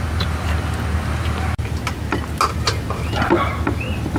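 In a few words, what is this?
eating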